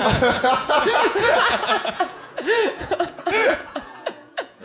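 Men laughing together in hearty, overlapping bursts, dying away near the end.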